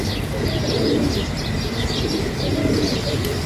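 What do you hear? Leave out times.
A flock of feral pigeons cooing over and over, with many short high chirps of small birds.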